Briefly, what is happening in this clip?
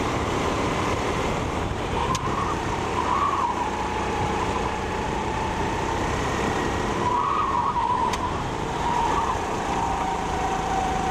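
A 270 cc four-stroke kart engine running near full throttle, its whine sinking and climbing with the kart's speed through the corners.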